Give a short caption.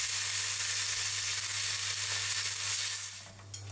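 Food frying in hot oil.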